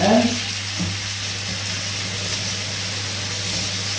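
Thin floured, spiced meat slices sizzling steadily in a hot frying pan, with a steady low hum underneath.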